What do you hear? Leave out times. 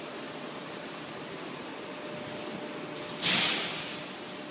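Steady hiss of quench water spraying onto a red-hot steel shaft turning through an induction-hardening coil.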